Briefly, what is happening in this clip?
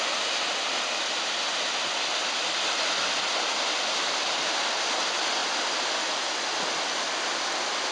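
Skógafoss, a 60 m waterfall, making a loud, steady rush of falling water.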